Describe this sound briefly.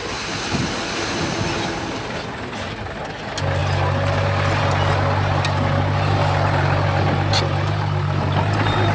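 Bulldozer's diesel engine running steadily, with scattered metallic clanks and knocks.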